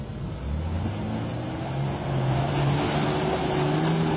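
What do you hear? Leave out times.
Nissan Patrol GR Y60's 4.2-litre engine revving under load as it pushes through deep mud and water, with a hiss of churned mud and water spray.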